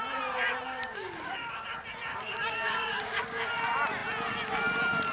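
Voices calling out continuously over a horse race as the field breaks, with horses galloping on the dirt track underneath.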